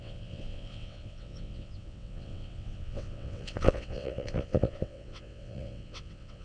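Land Rover Ninety's engine revving in several rising pulls as it crawls over deep sandy ruts, with a cluster of loud knocks about four seconds in.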